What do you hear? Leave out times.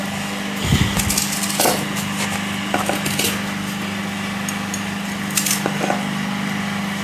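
Kitchen knife cutting pieces of firm unripe mango over a plastic bowl: irregular sharp clicks and taps as the blade cuts through and chunks drop into the bowl, over a steady low hum.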